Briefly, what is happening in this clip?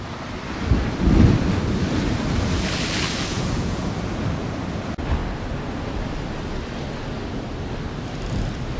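Sea surf washing and breaking against a rocky shore, with wind buffeting the microphone.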